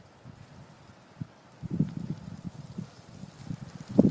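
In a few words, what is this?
wind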